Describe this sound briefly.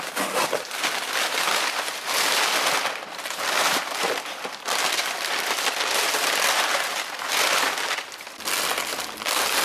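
Irregular crinkling and rustling of plant-shipping packaging and sphagnum moss being handled during unpacking.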